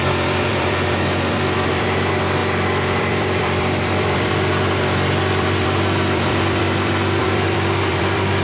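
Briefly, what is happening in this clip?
Yamaha Rhino 450 UTV's single-cylinder engine running steadily under way, heard from the seat, its pitch drifting a little up and down with the throttle.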